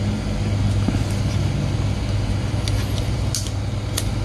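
Sharp plastic clicks from the latch of an SJCAM SJ4000's clear waterproof housing as it is worked open: four clicks in the second half, the third the loudest. Under them runs a steady low hum.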